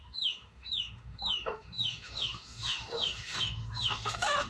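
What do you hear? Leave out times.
Farmyard chickens calling.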